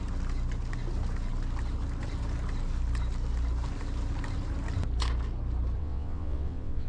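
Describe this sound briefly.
Fishing boat's engine running steadily, a deep pulsing hum with a steady tone above it, under wind and water noise.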